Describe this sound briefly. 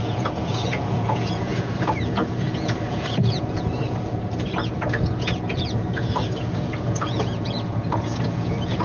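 Bird calls, a mix of short clucks and chirps, over a steady low hum.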